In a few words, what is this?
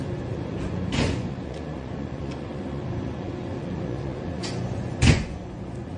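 kitchen knocks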